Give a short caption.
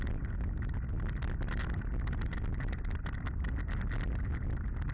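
Mountain bike rolling fast over loose rocks and gravel: a constant loud clatter and rattle of tyres and bike over stones, with heavy wind rumble on the microphone.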